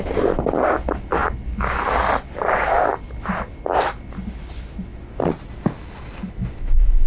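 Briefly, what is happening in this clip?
Boots crunching through deep, powdery snow in slow, uneven footsteps.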